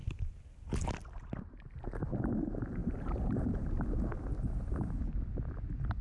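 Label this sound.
water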